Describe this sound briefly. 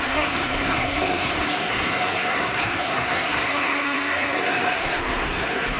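Electric hammer drill running steadily as it bores into a plastered masonry wall, a constant motor whine over the grinding of the bit.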